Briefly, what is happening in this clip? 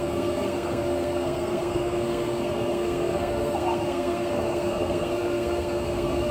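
Steady electric motor hum with two strong high tones over a constant rush, typical of an above-ground pool's filter pump running while the pool is being vacuumed.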